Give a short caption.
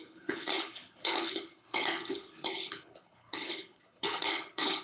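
Steel spoon scraping chopped vegetables off a stainless steel plate into a steel mixing bowl.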